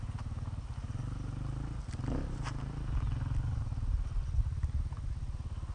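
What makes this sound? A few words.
motorcycle engine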